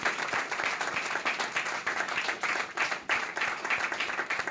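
Audience applauding: many people clapping steadily and densely at the close of a speech.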